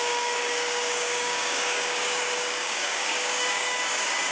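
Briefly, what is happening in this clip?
Electric timber-beam notching machine running, its milling cutters cutting a corner notch into a profiled wooden beam: a loud, steady whine over the noise of cutting wood.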